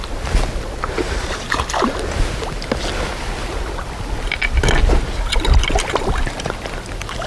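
A shallow stream runs over stones, with a low rumble and scattered clicks and rustles from fly line, reel and landing net being handled close to a chest-mounted camera. The clicks cluster about four to six seconds in.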